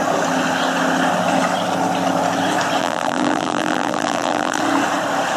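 Steady low drone of a motor running, over a constant hiss.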